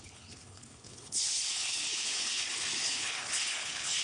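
Thin rice batter for neer dosa poured onto a hot, ghee-greased iron tawa over a wood fire. After a quieter first second, a loud sizzle starts suddenly and holds steady. The pan is hot enough to set the dosa properly.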